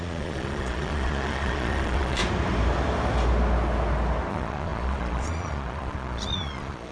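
A vehicle passing on the street, its low rumble swelling to a peak about halfway through and then fading. Near the end a young kitten mews twice in short, high cries.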